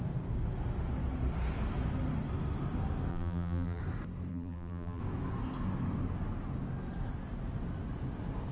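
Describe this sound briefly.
Steady rumble of road traffic and vehicle engines.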